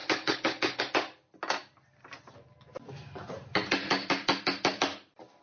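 Quick, even series of sharp taps, about seven or eight a second, in two runs of roughly a second and a half each, with a single tap between them.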